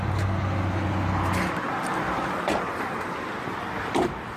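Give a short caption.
The rear door of a 2015 Ford Focus SE being shut.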